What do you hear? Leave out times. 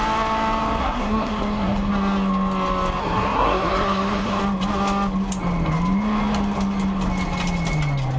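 Rally car engine at high revs, heard from inside the cabin, holding a steady, loud note that dips briefly and recovers several times.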